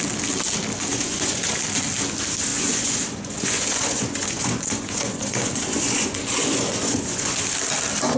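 Plastic bubble wrap crinkling and rustling as it is cut open with scissors and pulled off a cardboard box, with many small crackles and snaps throughout.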